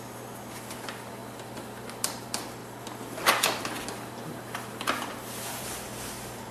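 Plastic clicks and knocks from a BMW R1200GS beak fairing panel being pushed and worked into place on its mounts: a handful of scattered sharp clicks, the loudest about three and a half seconds in, with a short rustle around six seconds.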